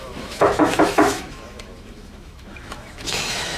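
Four quick raps on a wooden door about half a second in, then a rustle of paper near the end as letters are handled.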